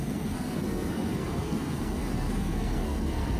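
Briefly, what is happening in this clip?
Class 150 Sprinter diesel multiple unit passing close beneath, engine and wheels loud and building to a peak.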